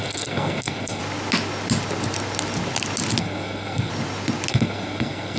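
Lock pick and tension wrench working the pin tumblers and plug of an ABUS Titalium padlock: small, sharp metallic clicks at irregular intervals, a dozen or so.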